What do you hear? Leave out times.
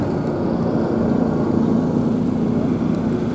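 A motor vehicle passing.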